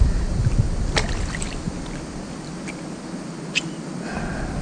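Shallow river water sloshing lightly as a hand holds a small freshly caught fish in it to release it, with a low rumble over the first two seconds and a couple of sharp clicks.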